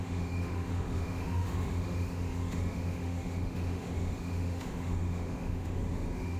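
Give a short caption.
Truck-mounted borewell drilling rig running steadily while drilling, a deep, even machine drone with a few faint ticks.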